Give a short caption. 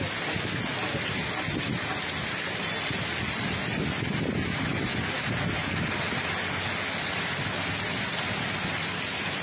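Heavy rain pouring down onto a flooded street, a steady hiss.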